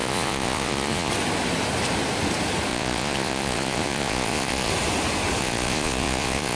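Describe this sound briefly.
Steady, even rushing noise of typhoon weather, wind and water.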